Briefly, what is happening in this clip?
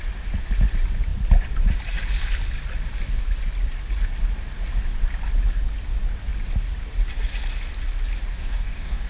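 Sea water rushing and splashing along a sailboat's bow as it moves under way, over a steady low rumble.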